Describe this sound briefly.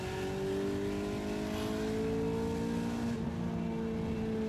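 BMW E92 M3's 4.0-litre V8 through a full IPE exhaust, heard from inside the cabin under acceleration.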